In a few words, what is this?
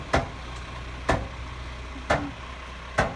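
garbage truck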